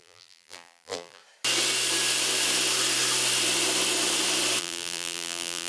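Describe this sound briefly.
Homemade steel belt grinder running with its abrasive belt working a piece: a quick series of short grinding strokes.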